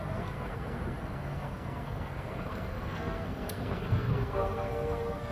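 Steady rumble and road noise of a moving vehicle, with no clear tones.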